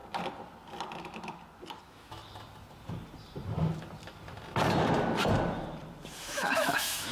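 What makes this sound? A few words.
cordless drill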